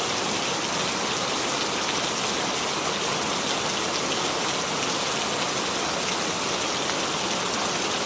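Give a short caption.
Steady rain falling: an even hiss of rain with the fine patter of individual drops on a surface.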